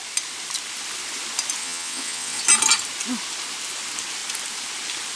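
Hands peeling and handling food make small clicks and rustles over a steady background hiss, with a louder crackling rustle about two and a half seconds in.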